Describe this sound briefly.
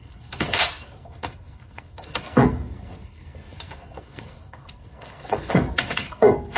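Heavy electric winch being worked down into a steel winch mount by hand, its metal housing knocking and scraping against the plate in a few separate clunks.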